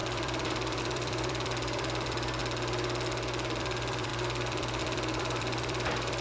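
Super 8 film projector running: a steady motor hum under a fast, even clatter from the film mechanism, with one sharper click about five and a half seconds in.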